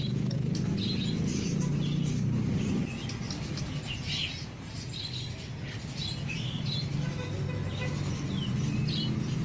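Caged songbirds giving many short, scattered chirps and squawks, over a steady low hum of road traffic.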